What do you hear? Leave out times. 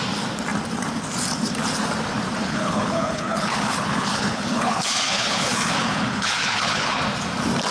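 Ice hockey skate blades carving and scraping on rink ice, with several louder hissing scrapes, under a steady noise from the rink and faint shouts from players.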